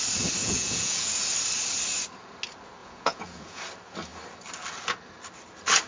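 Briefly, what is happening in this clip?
Aerosol spray-paint can spraying paint onto a car's exhaust pipe in three long, steady hisses.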